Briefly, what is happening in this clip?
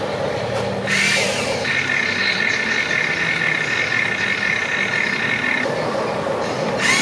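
Electric motors and gearing of a remote-control excavator whining steadily, with four short, louder whirs as the machine works.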